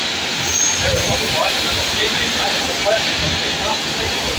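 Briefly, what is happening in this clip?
Low rumble of an Alstom Metropolis series 300 subway train approaching through the tunnel, under a steady station noise with scattered voices of people waiting on the platform.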